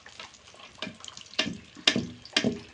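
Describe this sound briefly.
Bottle gourd fritters deep-frying in a wok of hot oil with a steady, faint sizzle. A perforated metal skimmer clicks and scrapes against the wok in short groups.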